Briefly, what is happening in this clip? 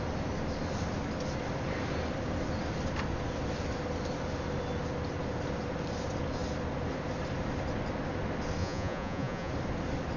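Scania truck driving at a steady speed: a continuous engine drone with a steady hum over tyre and road noise, heard from inside the cab.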